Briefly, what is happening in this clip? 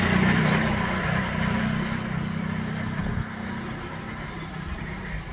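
Low, steady rumble of an approaching locomotive-hauled passenger train.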